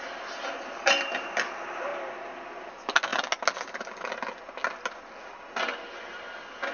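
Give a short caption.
Aggressive inline skates rolling over stone paving and concrete steps. Frequent sharp clacks and scrapes come as the skate frames hit and slide on a metal stair handrail and the steps during repeated trick attempts.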